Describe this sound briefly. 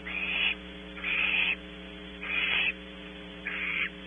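Barn owl owlets hissing.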